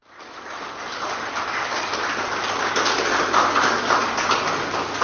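Small audience applauding, the clapping building over the first couple of seconds and then holding steady.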